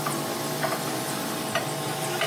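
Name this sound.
metal drum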